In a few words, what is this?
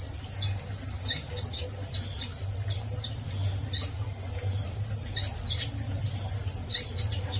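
insects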